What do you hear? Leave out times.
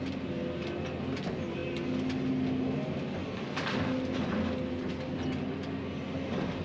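Excavator engine and hydraulics running under load, heard from inside the cab, their pitch rising and falling as the machine works. Brush and limbs crack and clatter as they are loaded into a dump truck, with sharp cracks now and then.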